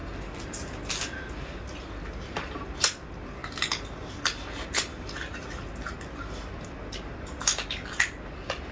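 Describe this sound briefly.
Crab shell and legs being cracked and pulled apart by hand: a scattered series of sharp cracks and crunches.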